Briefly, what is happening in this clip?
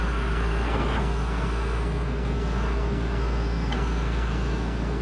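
Large tracked excavator's diesel engine idling steadily, with a few short clicks over it.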